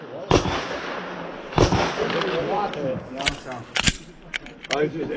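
A handful of sharp, loud cracks against a murmur of voices: two single reports with a short ringing decay, then a quick pair about a tenth of a second apart, then lighter clicks.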